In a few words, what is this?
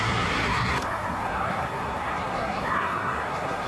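wind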